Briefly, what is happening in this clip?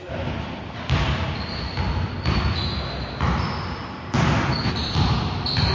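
A basketball bouncing on a gym floor during play.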